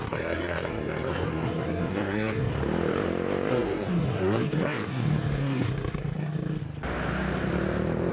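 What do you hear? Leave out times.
Sport quad (ATV) racing engines revving hard as several quads accelerate past one after another, the engine pitch rising and falling as each one goes by.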